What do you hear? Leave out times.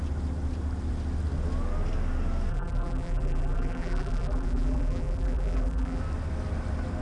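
Diesel engines of a McKinna 65 motor yacht running at low speed, a heavy steady rumble, with wind buffeting the microphone. A whine rises, holds and falls away several times.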